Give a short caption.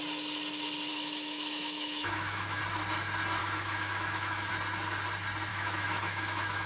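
Electric pump of a home water pumping station starting up and running steadily, filling its pressure tank for the first time after the accumulator membrane was replaced.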